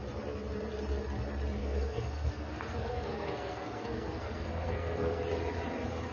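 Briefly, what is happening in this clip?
Triang OO-scale Class 37 model diesel locomotive running round the track with two coaches.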